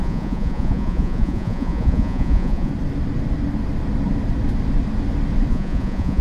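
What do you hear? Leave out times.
JR West 225 series electric train running at speed, heard from inside the car.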